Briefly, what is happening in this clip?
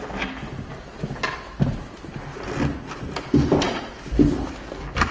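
Scattered knocks, clicks and scrapes of wood as the frame of a wooden observation beehive is handled with gloved hands, about a dozen irregular strikes with no steady rhythm.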